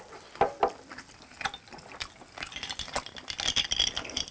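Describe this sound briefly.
Close-miked eating sounds of grilled cheese: chewing, with many sharp clicks of chopsticks, the hot-sauce bottle and the grill pan over a light hiss.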